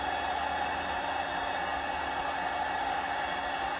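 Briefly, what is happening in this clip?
Milwaukee heat gun running steadily, its fan blowing hot air as an even rushing noise onto heat-shrink tubing over a coax connector.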